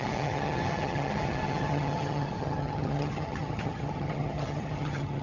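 Steady low rumble of city background noise, with a few faint clicks about halfway through.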